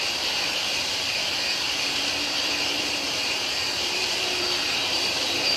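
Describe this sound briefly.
K'nex ball machine running: a steady plastic rattle from its lifts and balls rolling along the tracks, with an occasional sharp click.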